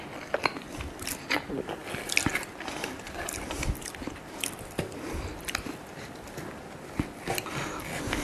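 Close-up eating sounds of a crepe being bitten and chewed, with many irregular small clicks.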